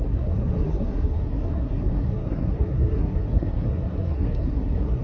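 Steady low rumble of a car being driven, heard from inside the cabin.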